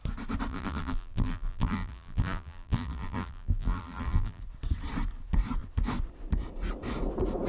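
Pencil scratching on notebook paper in quick, irregular strokes while sketching a car.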